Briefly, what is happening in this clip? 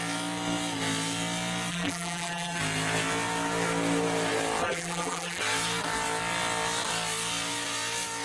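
Car doing a burnout: its engine is held at high revs while the spinning tyres hiss, steady for long stretches with small rises and dips in pitch.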